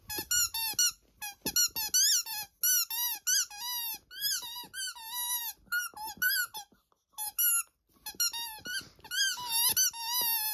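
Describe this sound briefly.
A dog chewing a rubber squeaky toy, squeezing out short, high squeaks that rise and fall.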